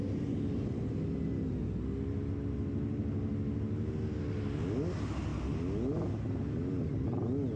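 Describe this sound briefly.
Motorcycle engines idling and being revved again and again, the pitch sweeping up and down, from a Yamaha R15 fitted with an aftermarket exhaust meant to make it sound like a four-cylinder, among other bikes running nearby.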